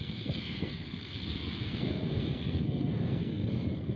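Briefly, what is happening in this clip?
A continuous high-pitched din from a large flock of terns calling together, over a steady rumble of wind on the microphone and surf.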